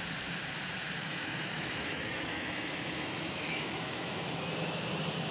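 Northrop T-38 Talon trainer's twin turbojet engines on a takeoff run: a steady rush of jet noise with a whine that climbs steadily in pitch.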